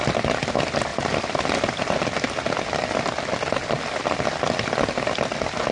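Rain falling on open lake water: a steady hiss of rain with many separate sharp raindrop hits throughout.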